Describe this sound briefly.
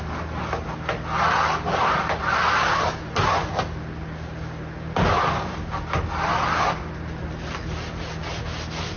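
A plastic wallpaper smoother rubs and scrapes over cork wallcovering in three spells of strokes, pressing the freshly hung cork flat to the wall.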